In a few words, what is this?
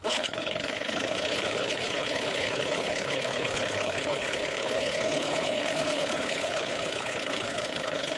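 outboard motor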